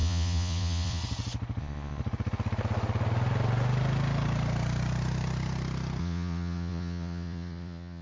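Motorcycle engine running with a fast, even pulse that smooths into a steady low drone about three seconds in, then fades out near the end. A hissing burst sits over the first second and a half.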